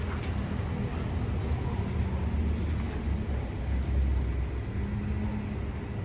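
Steady low rumble of outdoor background noise, with a faint hum rising out of it about four and a half seconds in.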